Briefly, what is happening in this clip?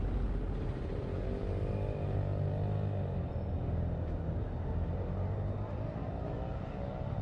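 Street traffic: motor vehicle engines running steadily close by, with a deep, constant rumble.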